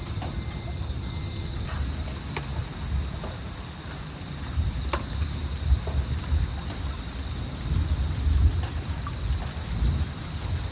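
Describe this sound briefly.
Steady high chorus of night insects, one unbroken drone, with a faint low rumbling that swells and fades underneath and a few faint clicks.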